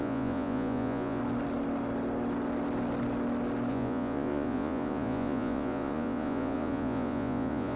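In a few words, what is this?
lawn mower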